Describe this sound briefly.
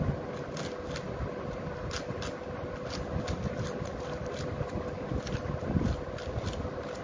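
Plastic 6x6 speed cube being turned rapidly by hand.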